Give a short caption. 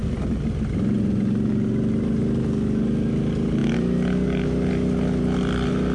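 Can-Am Renegade 800 ATV's V-twin engine running under way.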